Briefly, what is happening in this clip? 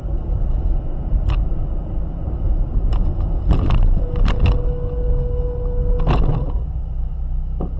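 Dashcam recording of a car driving in city traffic.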